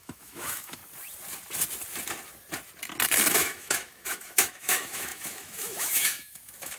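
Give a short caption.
Camping gear being handled on a tent's groundsheet: nylon fabric and a backpack rustling and shifting, with scattered light knocks and clicks as items, including a wooden board, are set down.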